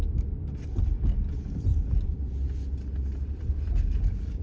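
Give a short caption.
Car road noise heard from inside the cabin while driving on wet pavement: a steady low rumble of engine and tyres with a swell of tyre hiss now and then.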